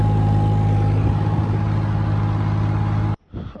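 John Deere tractor's diesel engine running steadily, heard loud from the driver's seat. It cuts off abruptly about three and a half seconds in, and a man's voice follows briefly.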